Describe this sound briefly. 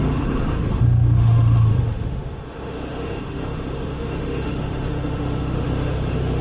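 Skygo Boss 150 motorcycle engine running steadily while riding.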